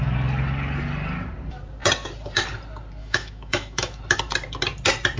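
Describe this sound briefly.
Ketchup squeezed from a bottle onto mayonnaise in a ceramic bowl.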